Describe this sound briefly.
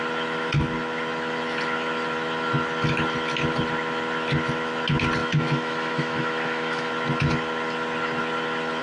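Computer keyboard keys clicking in scattered short runs of keystrokes as a line of text is typed, over a steady electrical hum.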